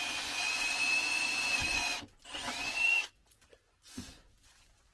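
Milwaukee M18 ONEDD2 cordless drill/driver boring into chipboard with a twist bit: a steady motor whine for about two seconds that then stops. After a short pause comes a second, shorter run, with a whine that rises in pitch, and then it stops again.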